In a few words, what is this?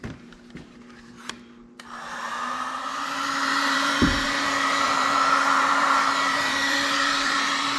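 heat gun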